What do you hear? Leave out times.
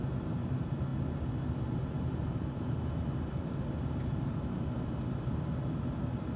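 Jet airliner cabin noise during takeoff.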